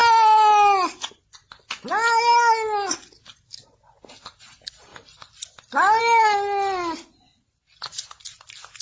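Domestic cat meowing: three long, drawn-out meows a few seconds apart, the first the loudest. Faint clicks and rustles fall in the pauses between them.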